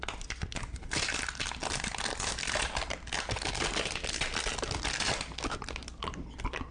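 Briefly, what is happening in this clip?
Close-miked chewing of candy.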